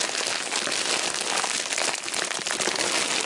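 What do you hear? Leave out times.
Plastic mailer bag and bubble-wrap packaging crinkling and rustling as it is handled and opened, a dense run of sharp crackles.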